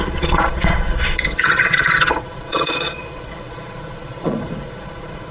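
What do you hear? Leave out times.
Wet mouth sounds of eating.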